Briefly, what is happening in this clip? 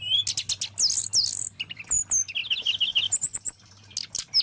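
Brown-chested jungle flycatcher singing a long, varied run of high whistled phrases and rapid trills.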